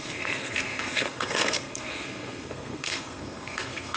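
Light clicks and taps of plastic laptop case parts being handled as a small plastic cover is lifted out of the underside of an HP 15 laptop, with the sharpest pair of clicks a little past three and a half seconds in.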